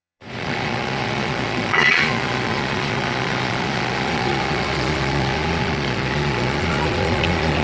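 Steady electric hum of an aquarium pump or filter running, with several fixed tones. About two seconds in there is one brief, loud, sharp sound.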